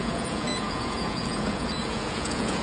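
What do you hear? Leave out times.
Water bottling and packing line running.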